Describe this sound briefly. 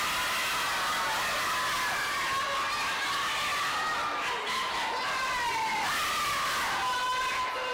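A group of schoolgirls shouting a kapa haka chant in unison, loud throughout.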